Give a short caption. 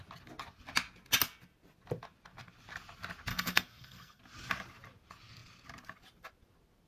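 Hard plastic toy vehicles being handled on a tabletop: irregular clicks and knocks of plastic parts, with a few stretches of scraping and rolling wheels.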